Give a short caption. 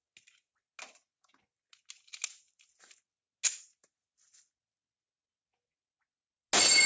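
Rock Island Armory 1911 pistol firing at steel plate targets.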